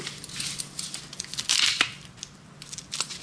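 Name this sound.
packaging wrap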